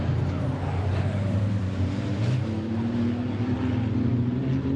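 Fórmula Truck racing truck's diesel engine running hard, its pitch holding fairly steady and then climbing slightly in the later part.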